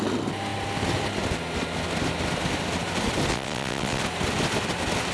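Honda Gold Wing's flat-six engine running steadily at road speed, under wind rushing over the microphone and tyre noise on a wet road.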